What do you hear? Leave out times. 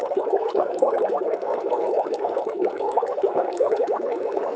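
Water bubbling steadily: a dense, unbroken stream of small bubble pops.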